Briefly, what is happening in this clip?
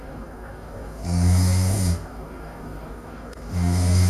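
A sleeping young woman snoring.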